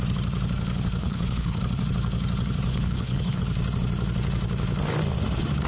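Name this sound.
motorcycle exhaust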